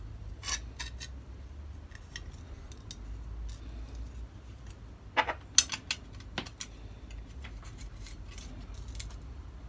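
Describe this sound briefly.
Steel parts of an antique Stanley Bailey bench plane being handled and screwed together with a screwdriver: clusters of metal clicks and scrapes.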